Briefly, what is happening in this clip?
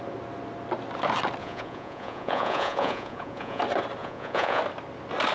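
A paper takeout bag and a foam clamshell food container being handled and opened, rustling and crackling in irregular bursts.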